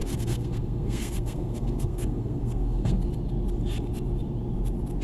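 Coloured pencil scratching across paper in short, repeated strokes, roughly three a second, over a low steady hum.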